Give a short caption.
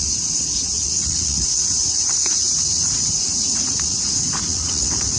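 A steady high-pitched chorus of insects over a low rumble.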